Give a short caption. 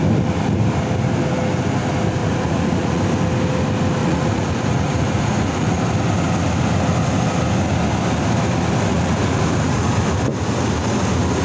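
Steady, loud engine drone with a constant whine, unbroken and unchanging in level.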